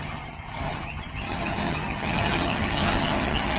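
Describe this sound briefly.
Diesel engine of an ACE backhoe loader, a Kirloskar diesel, running under load as the machine pushes and scrapes soil with its front bucket, its pitch rising and falling several times as the throttle changes.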